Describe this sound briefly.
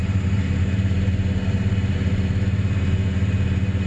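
John Deere combine running steadily as its belt pickup header lifts a barley swath into the feeder: a loud, even machine drone.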